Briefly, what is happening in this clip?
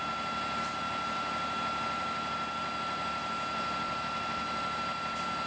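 Diesel engine of a Unimog FLU419 SEE running steadily at a constant speed.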